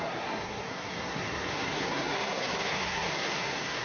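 Road traffic noise from passing vehicles, a steady rush that swells a little past the middle.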